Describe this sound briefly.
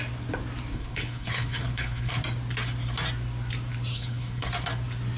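Spoons and forks clinking and scraping on plates during a meal, irregular short taps, over a steady low hum.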